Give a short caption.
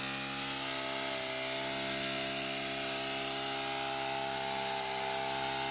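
Bronson 1.5 hp grass cutter engine running steadily at high speed while its nylon-line head trims grass.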